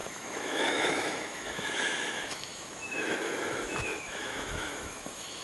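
A person breathing close to the microphone: four slow, soft breaths a little over a second apart, with faint ticks and a steady thin high tone behind them.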